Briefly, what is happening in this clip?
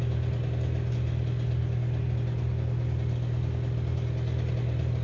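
An engine idling steadily close by.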